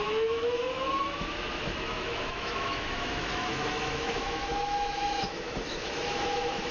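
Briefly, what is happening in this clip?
Metro X'Trapolis electric multiple unit running through the junction.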